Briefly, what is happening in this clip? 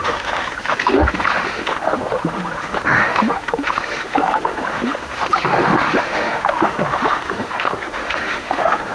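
Kayak paddling: the paddle blades dip and splash in calm water.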